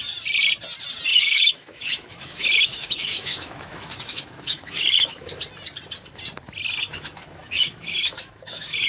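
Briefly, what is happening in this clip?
Budgerigars calling.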